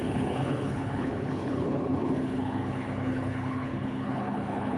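Steady engine drone of a boat under way at sea, with a low hum that settles to a steady pitch about two seconds in, played back over loudspeakers in a room.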